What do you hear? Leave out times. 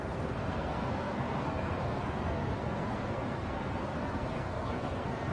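Steady outdoor background noise, an even wash with no distinct events.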